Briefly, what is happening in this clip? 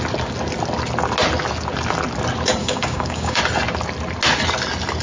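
Thick yogurt and potato curry simmering in a steel pan.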